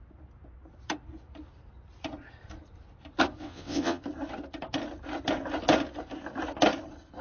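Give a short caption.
2001 VW Passat window regulator being worked by hand.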